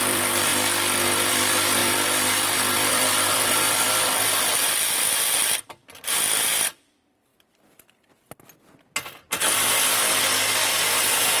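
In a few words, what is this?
power ratchet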